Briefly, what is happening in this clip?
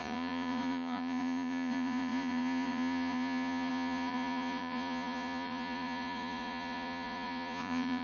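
The hydraulic power unit of a wiper-rag baler runs with a steady hum.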